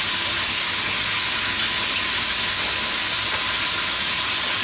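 Oxtail pieces sizzling steadily in a little oil in a stainless-steel frying pan as they brown.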